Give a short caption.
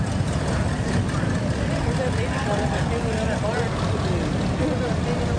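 Engines of classic cars running steadily and low-pitched as they drive slowly past.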